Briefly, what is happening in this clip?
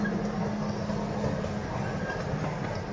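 Miniature passenger train running steadily along its track, heard from an open passenger car: a constant drone with a low rumble from the wheels on the rails.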